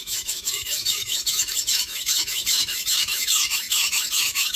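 Nitro-V steel knife blade being stroked rapidly back and forth on a coarse 120-grit Shapton Kuromaku whetstone, a continuous gritty scraping in quick even strokes. This is the coarse stone setting the primary edge and raising a burr.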